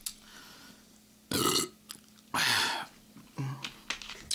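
A man burping after gulping cola: a few short, quiet belches about a second apart, the last one lower. A small click near the end.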